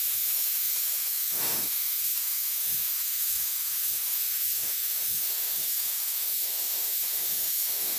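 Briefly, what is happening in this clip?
Compressed-air gravity-feed paint spray gun hissing steadily as it lays a light coat of clear onto sheet-metal interior panels.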